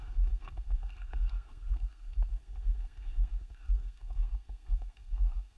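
Footsteps on a damp dirt-and-gravel road, a crunch with each stride and a low thump on the body-worn microphone about twice a second.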